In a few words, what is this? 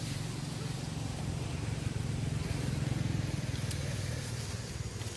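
engine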